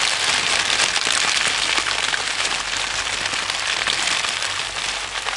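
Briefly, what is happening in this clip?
Steady rain-like hiss with faint scattered crackles, swelling and easing slowly in level.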